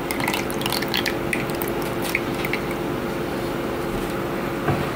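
Borax water poured slowly from a small glass onto slime in a toy food processor bowl: faint trickling with a few small wet clicks in the first couple of seconds, then only a faint steady hum.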